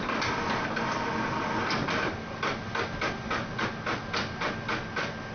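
Desktop printer printing a page: a mechanical whir, then a steady run of even clicks, about three or four a second, as the paper feeds through.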